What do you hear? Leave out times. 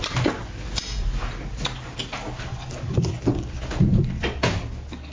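Close-miked wet chewing and mouth smacks from eating fufu dipped in ogbono soup by hand: irregular sharp clicks and sticky squelches.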